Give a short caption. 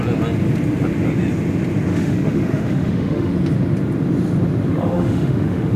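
Steady low rumble of an airliner cabin, the even noise of the aircraft heard from a passenger seat, with faint voices of other passengers talking.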